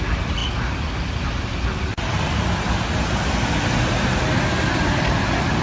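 Steady outdoor background rumble, heaviest in the low end, with a brief dropout about one and a half seconds in.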